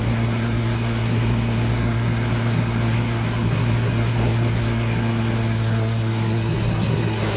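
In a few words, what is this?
pump engine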